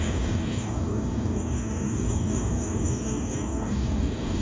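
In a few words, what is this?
airbrush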